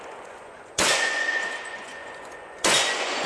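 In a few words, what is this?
pistol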